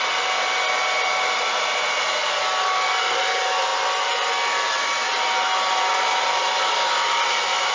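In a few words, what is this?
hair dryer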